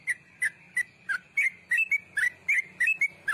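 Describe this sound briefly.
Yellow-vented bulbul singing its 'ropelan'.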